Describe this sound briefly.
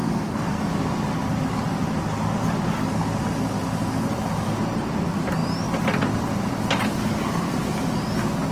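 JCB 3DX backhoe loader's diesel engine running steadily under hydraulic load as the backhoe bucket digs rocky soil. A few sharp knocks of bucket and stones come through.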